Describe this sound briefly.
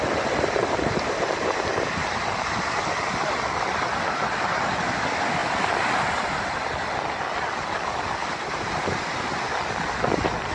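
Ocean surf breaking and washing up a sandy beach.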